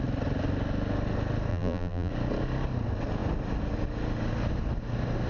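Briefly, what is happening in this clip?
KTM SMC R supermoto's single-cylinder engine running under way, holding steady revs for stretches.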